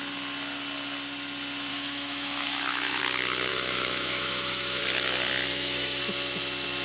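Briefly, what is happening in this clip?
Align T-Rex 600 radio-controlled helicopter running with a steady whine from its rotor and drive, through flight and a landing on grass.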